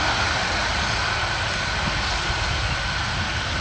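Intercity passenger train running along the track away from the listener: a steady rumble of wheels on rails that slowly fades.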